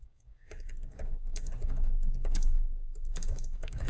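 Computer keyboard typing: a quick, uneven run of keystrokes that starts a little way in.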